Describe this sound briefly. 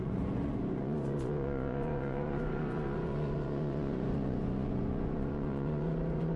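Race car engine at full throttle, heard from inside the caged cabin: its pitch climbs as it revs through each gear and drops at every shift, over steady road and wind noise.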